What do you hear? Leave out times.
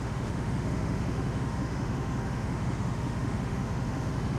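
Steady low rumble of a vehicle running at idle, heard from inside the cabin, with a faint steady hum over it.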